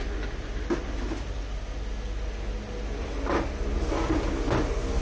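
A handful of short knocks and clacks from hard objects being handled and set down, irregularly spaced and loudest about three and a half seconds in, over a steady low hum.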